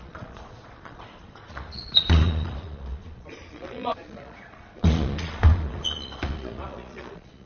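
Table tennis ball clicking back and forth between bats and table in rallies, echoing around the sports hall, with a few short high squeaks. People's voices rise loudly a couple of times.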